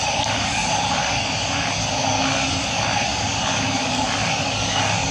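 Steady insect chorus droning in several pitch bands, one band pulsing about twice a second. A brief sharp click about half a second in.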